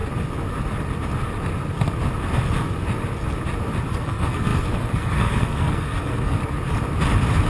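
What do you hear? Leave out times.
Steady wind noise buffeting the microphone of a handlebar-mounted camera, over the low rumble of a bicycle rolling along an asphalt road.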